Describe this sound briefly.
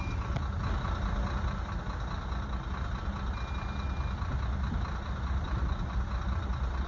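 Heavy diesel earthmoving machinery running steadily.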